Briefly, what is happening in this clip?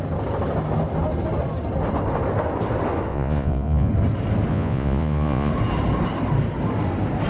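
Expedition Everest roller-coaster train running along its steel track, a steady rumble and clatter of the wheels on the rails.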